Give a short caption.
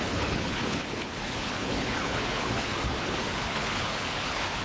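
Steady heavy rain falling on tree leaves.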